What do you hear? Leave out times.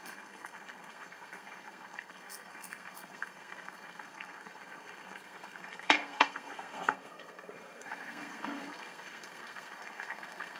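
Fish curry bubbling at a boil in a pan, the bubbling growing gradually louder. A few sharp metallic clinks stand out.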